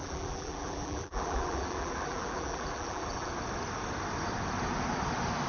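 Steady outdoor background noise, a low rumble with hiss above it, that cuts out for an instant about a second in.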